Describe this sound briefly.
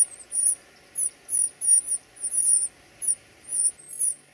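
Northern cardinal nestlings begging to be fed.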